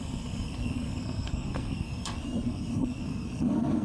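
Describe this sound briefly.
Handheld butane torch flame jetting steadily into the stove's firebox to preheat the stove pipe for draft.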